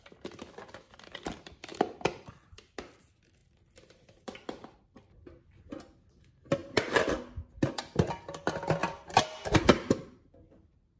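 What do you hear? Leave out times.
Small plastic glitter containers being handled, shaken and tapped: three bursts of dense rattling and clicking as glitter is sprinkled out.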